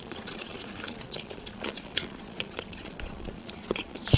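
Close-up chewing of McChicken sandwich bites, crispy breaded chicken in a soft bun: irregular small crunches and wet mouth clicks. A single soft thump about four seconds in.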